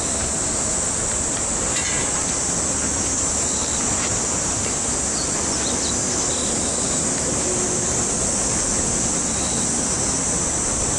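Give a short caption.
A steady, high-pitched chorus of insects buzzing without a break.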